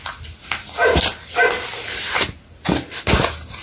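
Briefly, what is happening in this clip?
A dog faintly whimpering and yipping in short, high-pitched calls, several times, with a few sharp clicks and knocks from a picture card being handled.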